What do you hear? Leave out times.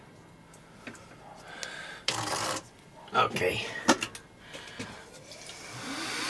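Metal tools being set down and handled on a mill-drill table.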